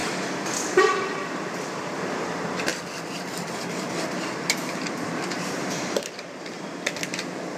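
Heavy truck running steadily as it rolls by, with a short horn toot about a second in and a few sharp knocks later on.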